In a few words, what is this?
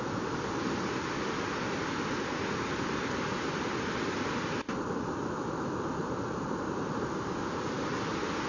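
river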